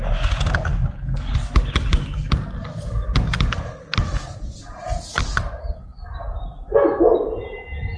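Rapid clicks and rustling close to the microphone with a low rumble, then a dog barking a couple of times about three-quarters of the way in.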